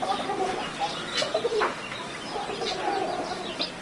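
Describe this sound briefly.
Brooding hen clucking in short, repeated calls while her chicks peep.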